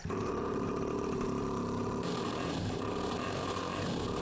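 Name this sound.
pocket bike engine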